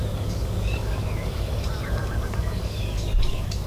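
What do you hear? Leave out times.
Birds calling over a steady low hum.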